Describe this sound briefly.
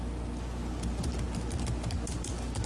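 Typing on a keyboard: a few scattered key clicks.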